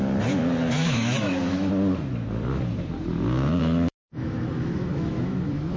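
Enduro dirt bike engines revving hard on a dirt track, the pitch climbing and dropping as the bikes accelerate and shift gear. The sound drops out completely for a moment about four seconds in.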